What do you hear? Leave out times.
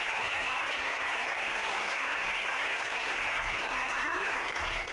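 Congregation applauding, dense and steady.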